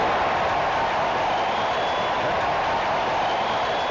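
Stadium crowd cheering and applauding steadily after a called third strike.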